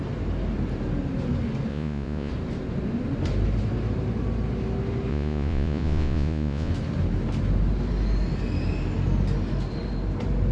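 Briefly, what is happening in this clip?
Scania city bus heard from inside while riding: the diesel engine and drivetrain run under a low road rumble, their note gliding up and down as the bus speeds up and slows. There are a few short knocks and rattles from the bodywork.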